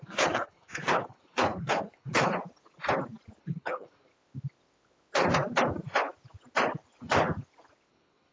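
Chalk writing on a blackboard: a quick run of sharp taps and short scratchy strokes, breaking off for about a second midway, then another run that stops shortly before the end.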